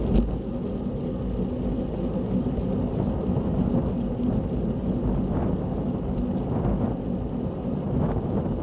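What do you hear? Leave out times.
Steady wind rush and road noise on a camera riding on a racing bicycle at speed, with a few faint ticks.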